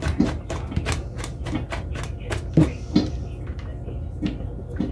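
Knife chopping rapidly on a cutting board while dicing, an irregular run of sharp knocks about four or five a second, with one louder chop about two and a half seconds in and the chops thinning out near the end.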